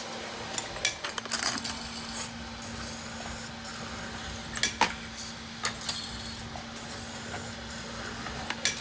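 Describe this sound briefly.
Steady hum of a workshop machine's electric motor, with irregular sharp metallic clinks and clatter as metal oil-filter parts are handled.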